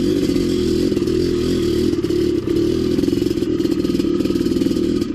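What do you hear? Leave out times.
Maico 700 dirt bike engine running under changing throttle while riding a rough trail, with rattles and scraping from the bike and brush.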